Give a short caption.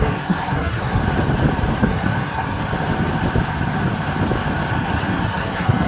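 Steady wind rushing over a bicycle-mounted camera's microphone at about 26 to 30 mph, with tyre noise on asphalt underneath.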